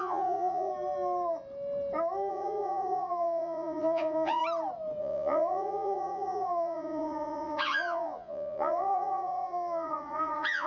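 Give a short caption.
Two dogs howling: long drawn-out howls that rise, hold and sag in pitch, with short breaths between them.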